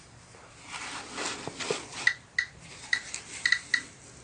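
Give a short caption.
Geiger counter clicking at random, irregular intervals, about ten sharp clicks, as it counts radiation from a radioactive thorium mineral specimen.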